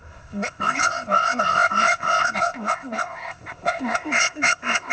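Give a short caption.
Canada goose honks and clucks, many overlapping in fast runs.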